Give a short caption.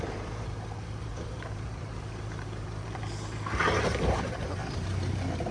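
Hummer H3 engine running at a slow crawl with a steady low drone as the truck eases down a rocky trail. A few louder thumps break in.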